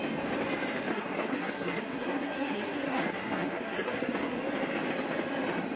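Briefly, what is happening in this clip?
BNSF double-stack intermodal train's container well cars rolling past, loud and steady.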